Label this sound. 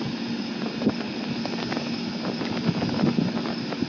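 burning plastic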